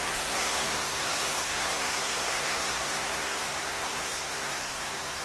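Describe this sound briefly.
Steady background hiss that swells and eases a little.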